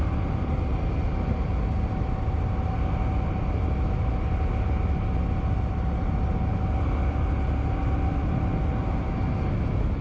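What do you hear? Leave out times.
Suzuki Boulevard M50's 805 cc V-twin running steadily at cruising speed under a continuous rush of road and wind noise, with no change in pace.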